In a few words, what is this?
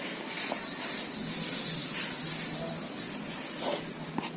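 cricket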